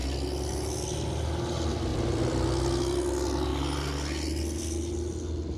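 Canadian Army LAV eight-wheeled armoured vehicles driving past close by on a gravel road, their diesel engines running steadily under the noise of the big tyres on gravel.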